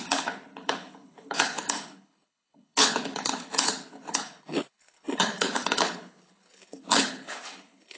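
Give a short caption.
A 13 mm spanner tightening a bolt on a 3D-printed plastic carriage.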